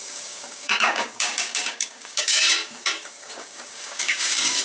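Short fideo noodles toasting in olive oil in a steel paella pan, with a light sizzle, while metal tongs stir and scrape them, giving a quick run of sharp clicks against the pan about a second in.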